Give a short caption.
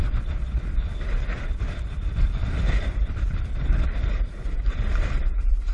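Wind buffeting the microphone of a skier's action camera during a downhill run, a constant low rumble, with skis hissing and scraping over snow.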